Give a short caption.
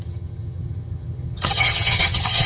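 Wire-feed (MIG) welder arc crackling and hissing as a hex nut is welded onto a steel threaded rod. There is a brief blip.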